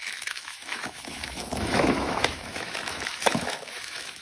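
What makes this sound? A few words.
cornstarch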